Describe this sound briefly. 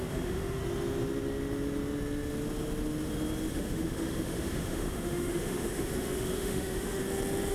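Sport bike engine heard from the rider's seat under heavy wind noise.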